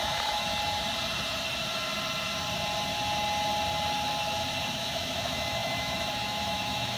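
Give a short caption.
A Laguna SmartShop II CNC router running with its vacuum blower and dust collection: a steady rushing-air noise with several held whining tones.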